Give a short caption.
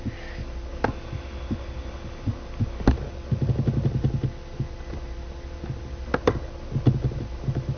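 Steady low electrical hum with scattered sharp clicks and taps, as of a laptop being handled and clicked.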